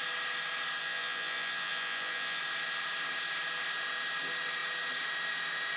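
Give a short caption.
AL960 metal lathe running, turning down a 4140 steel bar: a steady whine from the machine's drive with the cut going on. The pitch of the whine shifts a few times.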